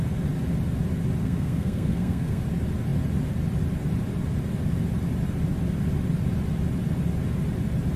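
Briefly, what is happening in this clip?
Steady low rumbling noise, even and unchanging throughout, with no separate events in it.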